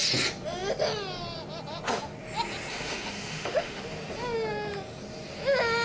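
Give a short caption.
Rubber balloon squeaking as fingers squeeze and rub it: a run of short squeals that slide up and down in pitch.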